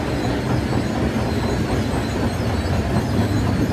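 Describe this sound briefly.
Steady rattling and humming of a running snack-food production line.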